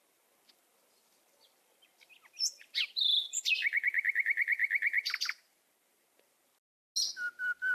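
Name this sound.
bird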